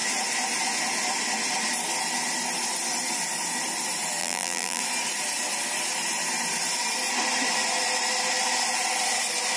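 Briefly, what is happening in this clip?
Large vertical band saw running and cutting timber planks: a steady, loud, high hiss with faint steady tones underneath, unbroken throughout.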